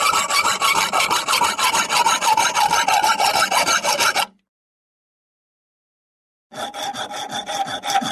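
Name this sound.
handsaw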